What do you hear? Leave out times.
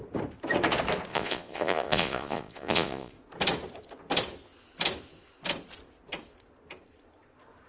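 Banging and clattering from a truck's wooden drop-side tailgate and its metal latches as they are worked.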